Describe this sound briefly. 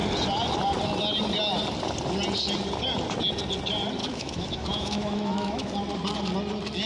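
A field of harness-racing horses and their sulkies passes close by on the dirt track.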